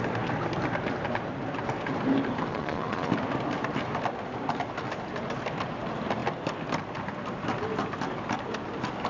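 O gauge model train's wheels clicking over the rail joints as a long rake of wagons and coaches passes close by, the clicks coming thick and fast from about three and a half seconds in. Steady murmur of a crowded exhibition hall underneath.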